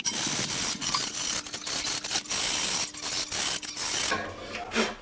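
Metal wire brush scrubbing the gasket channel of a wood stove door clean of the old door seal, in fast rasping strokes that stop about four and a half seconds in.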